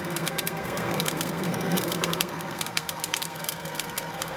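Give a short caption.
Electric hot-air charcoal starter blowing into lump charcoal: a steady blower hiss with a low hum, and the coals crackling and popping as they catch and throw sparks.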